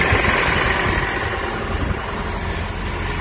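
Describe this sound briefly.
A car engine idling steadily, with wind buffeting the microphone.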